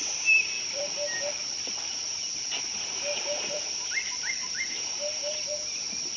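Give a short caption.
Birds calling at a savanna watering hole.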